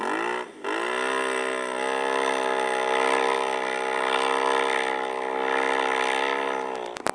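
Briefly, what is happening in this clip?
Can-Am Renegade ATV V-twin engine revving up and down in quick swings.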